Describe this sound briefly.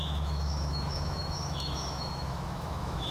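Songbirds calling outdoors.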